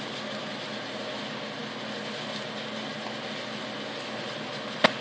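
Steady low hum and hiss of room background noise with a faint steady tone, broken by a single sharp click about five seconds in.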